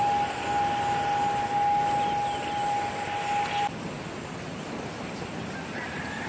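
ATR 72-600 turboprop airliner on landing approach: engine and propeller noise with a steady high-pitched whine, cut off abruptly about four seconds in. Then a quieter steady rush of distant aircraft engine noise and wind.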